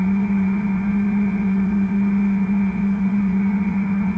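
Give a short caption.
Bixler v1.1 RC plane's electric motor and propeller running at steady throttle in flight, heard from the onboard camera: a loud, constant hum at one unchanging pitch.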